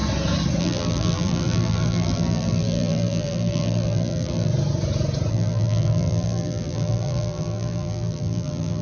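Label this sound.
motor vehicle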